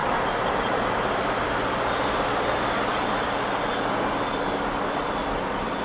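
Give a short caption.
Steady engine and road noise from inside a moving 4x4 pickup truck on a winding road.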